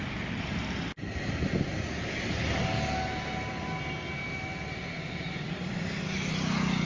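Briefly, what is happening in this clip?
Roadside traffic.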